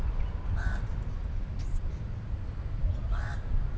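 A bird calling outdoors: short calls about a second in and again near the end, over a steady low rumble, with a couple of brief sharp clicks.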